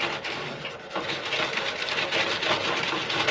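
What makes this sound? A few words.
popcorn pan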